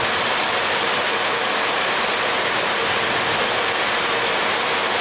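Steady rushing noise on the flight deck of a Boeing 737 on final approach with landing gear down and flaps at 40: a constant, even hiss of airflow and engines with no distinct events.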